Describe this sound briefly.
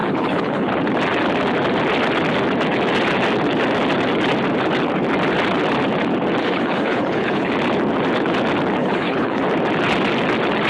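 Car driving along a road: loud, steady rushing wind and road noise on the microphone, with no let-up.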